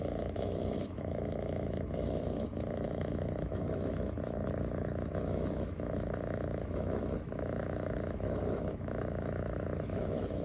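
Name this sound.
cat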